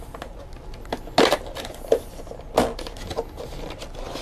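Cardboard phone box being handled and its lid flap pulled open: light scraping and rustling of the card, with three sharp snaps about a second and a half, two, and nearly three seconds in.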